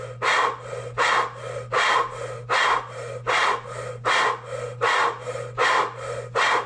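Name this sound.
breathing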